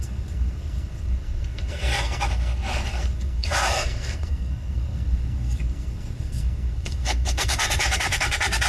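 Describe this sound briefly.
Plastic scraper scraping gummy battery-adhesive residue, wetted with rubbing alcohol, off a laptop's aluminium case: short rasping strokes in irregular bursts.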